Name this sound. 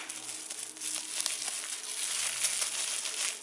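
plastic bag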